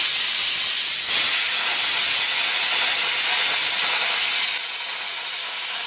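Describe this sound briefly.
Hypertherm Powermax 45 plasma cutter at full amperage cutting through 3/8-inch steel plate.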